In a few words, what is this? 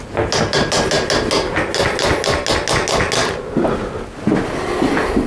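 ratchet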